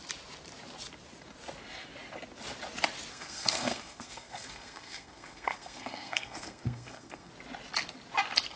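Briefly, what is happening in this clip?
A person biting into and chewing spiced pork belly: a run of short crunchy, crackly bites and chewing.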